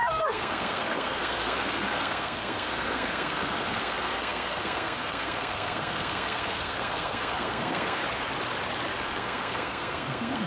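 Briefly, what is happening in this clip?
Gentle sea waves lapping and washing on a pebble and rock shore, a soft steady wash that swells and ebbs.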